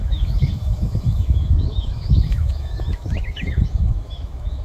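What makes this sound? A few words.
wind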